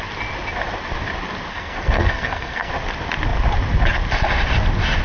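Handling noise on a head-worn action camera: a cloth hit rag and clothing brushing and knocking against it as the wearer moves, a low rumble with scattered clicks starting about one and a half seconds in.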